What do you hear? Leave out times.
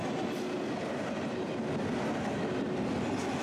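Norfolk Southern GE Dash 9-40CW diesel locomotive sounding its horn.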